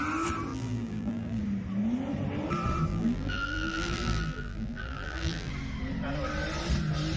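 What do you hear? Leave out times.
A drifting car's engine revving up and down over and over.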